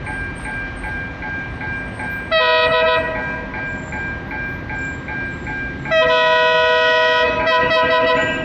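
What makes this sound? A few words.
train horn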